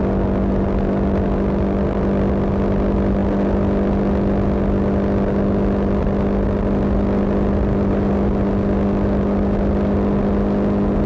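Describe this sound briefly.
Vehicle engine and tyre noise droning steadily at constant cruising speed on the highway, an unchanging hum over road roar.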